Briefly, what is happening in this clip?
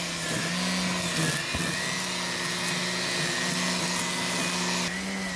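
Cordless battery string trimmer running steadily, cutting grass: a steady motor hum with a high whir of the spinning line, dipping briefly in pitch now and then as it bites into the grass.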